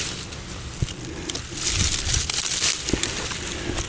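Leafy undergrowth rustling and crackling as hands push the plants aside, with scattered small snaps.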